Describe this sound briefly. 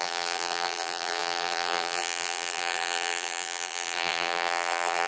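Wood lathe running while a hand chisel scrapes and cuts the spinning wooden goblet: a steady rasping of tool on wood over the lathe's constant hum.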